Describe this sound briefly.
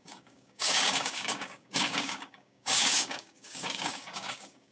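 Sheet of paper being sliced with a freshly sharpened kitchen knife as a sharpness test.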